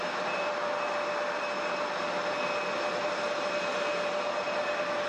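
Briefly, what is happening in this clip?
Aircraft engines running steadily: a constant whine over a broad rush of noise, with no rise or fall.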